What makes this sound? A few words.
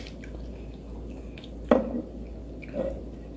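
grater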